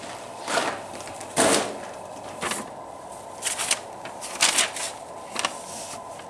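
Sheets of paper rustling and crinkling as gloved hands pick them up and handle them: a series of short rustles about one a second, over a steady background hum.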